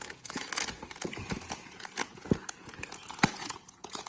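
Crinkling and crackling of a cardboard trading-card hanger box and its packaging being handled and opened by hand. The sound is irregular, with a few sharper clicks.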